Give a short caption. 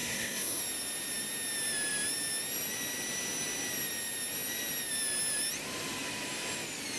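High-speed air-turbine dental handpiece running continuously with its water spray as the bur cuts a premolar abutment on a typodont tooth: a high whine over a steady hiss.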